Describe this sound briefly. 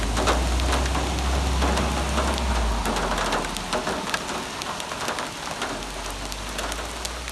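Rain falling in a forest, with many separate drops striking close by as sharp taps.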